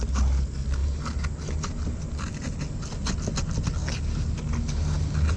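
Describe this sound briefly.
Scraping and clattering of bricks and debris in a blocked drain being worked by hand.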